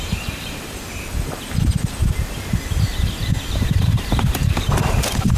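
Hooves of a Missouri Fox Trotter horse walking on pasture close to the microphone: irregular dull thuds that start about two seconds in and grow louder, with a few sharper clicks near the end.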